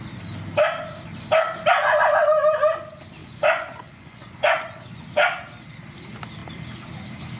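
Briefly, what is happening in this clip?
Puppy whining and yelping in short, high cries that come in groups.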